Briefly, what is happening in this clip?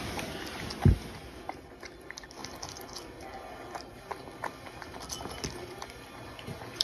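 A cat crunching dry kibble: a run of small, crisp crunches throughout.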